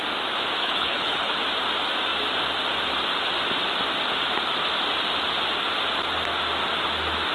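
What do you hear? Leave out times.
Steady rushing noise.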